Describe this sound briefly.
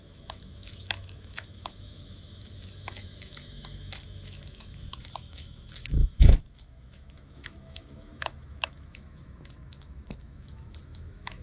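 Eurasian tree sparrows pecking at birdseed in plastic trays: a scattered run of sharp little clicks and cracks that grows busier as more birds join.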